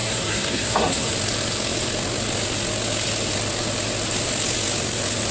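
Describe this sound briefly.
Marinated chicken breasts sizzling steadily on a hot ridged grill pan, over a low steady hum.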